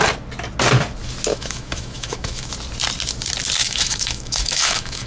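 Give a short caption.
Trading card packs being torn open and their wrappers crinkled as the cards are handled.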